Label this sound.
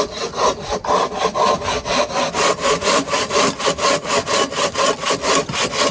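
bow saw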